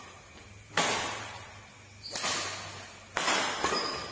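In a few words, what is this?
badminton racket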